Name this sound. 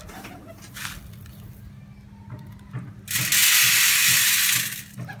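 pouring grain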